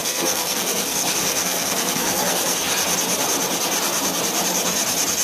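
Pencil scratching on paper in quick, steady back-and-forth shading strokes, laying down a layer of tone.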